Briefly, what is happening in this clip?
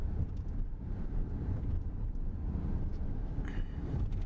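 Delivery van driving on a rough forest road, heard from inside the cab: a steady low engine and road rumble.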